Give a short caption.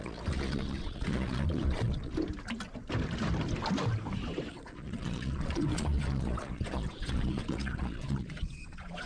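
Wind buffeting the microphone over water slapping and splashing against the hull of a small boat on choppy sea, with irregular low thuds.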